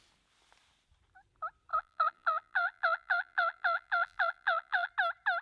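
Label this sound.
turkey call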